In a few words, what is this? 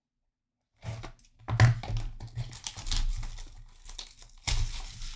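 plastic wrap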